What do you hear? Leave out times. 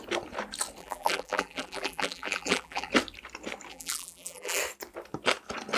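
Close-miked wet chewing and crunching of braised kimchi (kimchi-jjim), a dense, continuous run of small crackles and clicks from the mouth.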